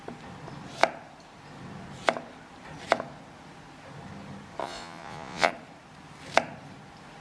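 Cleaver chopping red onion into wedges on a round wooden chopping board: irregular knocks of the blade on the wood, about a second apart, five loud and two softer.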